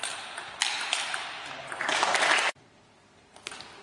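Table tennis ball clicking off bats and table in a rally, over a rising wash of hall noise that cuts off abruptly about two and a half seconds in. A few more ball clicks follow.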